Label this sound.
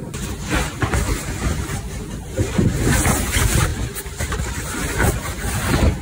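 fabric rustling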